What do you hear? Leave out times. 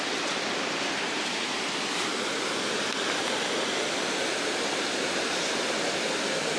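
Steady rushing water noise, even and unbroken.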